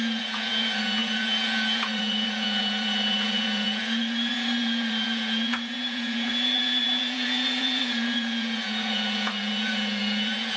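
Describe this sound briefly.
MEAT! Your Maker 500-watt electric meat grinder running steadily, a motor hum and whine, while it grinds chilled cubes of beef.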